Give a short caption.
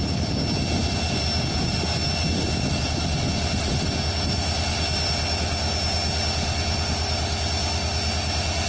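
Indian Railways EMD diesel locomotive's engine running as it slowly pulls a train out of the station.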